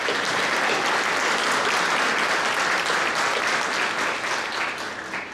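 Audience applauding, starting suddenly at full strength and dying away near the end.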